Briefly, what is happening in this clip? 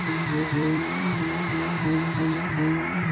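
Honda Civic doing a burnout.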